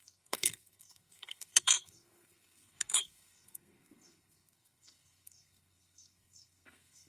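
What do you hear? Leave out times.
Rusty metal bell pieces and pliers clinking and tapping on a stone table top while an old garden bell is taken apart.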